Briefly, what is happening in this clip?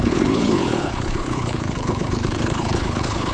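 Dirt bike engine running while riding, revving up and down several times.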